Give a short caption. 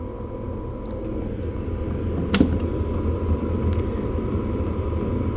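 Chinese 5 kW diesel air heater running: a steady fan-and-burner drone with a faint high whine and faint regular ticks.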